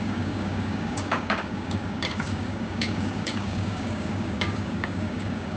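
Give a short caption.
Noodles, sausage and spring onions sizzling while they are stir-fried in a metal wok. A wooden spatula stirs and tosses them, knocking and scraping against the pan in scattered clicks.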